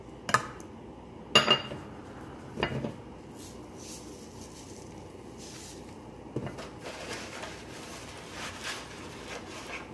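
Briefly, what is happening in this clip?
Stainless-steel pot of water on the boil, with a steady hiss.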